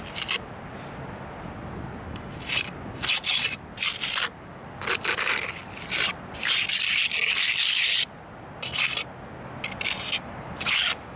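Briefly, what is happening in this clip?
Steel pointing trowel scraping wet mortar into the joints between fieldstone veneer stones, a run of short, irregular scrapes.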